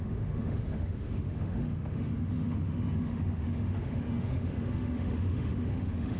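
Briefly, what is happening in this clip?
Train running at speed, heard from inside the first passenger coach behind an FS Trenitalia E444R electric locomotive: a steady low rumble of wheels on rail.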